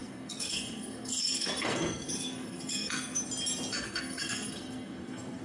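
Repeated small clinks and rings of glass or china being handled, irregular and overlapping, with one louder clatter about one and a half seconds in. A steady low hum runs underneath.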